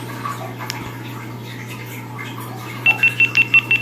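GoPro Hero 5 Black beeping as it powers off: a quick run of about seven short high beeps starting about three seconds in, over a faint low hum.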